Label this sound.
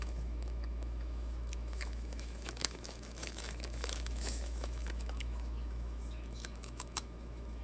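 chips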